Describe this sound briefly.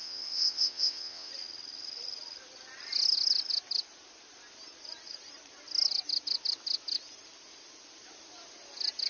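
Insects chirping faintly, cricket-like.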